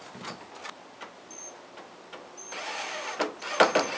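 Cordless drill running, boring into a wooden 1x4 board, starting a little under three seconds in and getting louder near the end. Before it there are only a few faint handling clicks.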